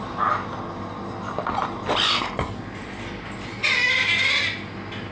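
White cockatoo giving a harsh squawk of almost a second about three and a half seconds in, after a shorter rasping call and a few sharp clicks near the middle.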